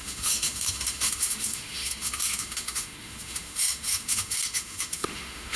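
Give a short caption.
A small knife scraping the scales off a kisu (Japanese whiting) on a wooden cutting board.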